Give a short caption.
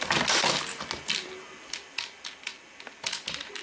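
A plastic ring-track cat toy clicking and rattling as a kitten bats at it, the ball knocking round inside the track and the spring-mounted toy mouse wobbling.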